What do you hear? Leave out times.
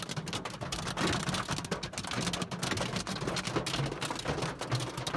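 Hail and heavy rain pelting a car's roof and windows, heard from inside the cabin: a loud, dense, unbroken clatter of impacts.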